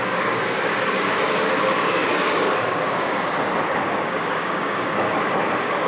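Denver RTD light rail train rolling along the platform: a steady rumble of wheels on rail, with a thin high whine that stops about three and a half seconds in.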